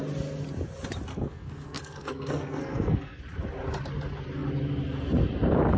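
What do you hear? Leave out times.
Steady drone of a light aircraft's piston engine.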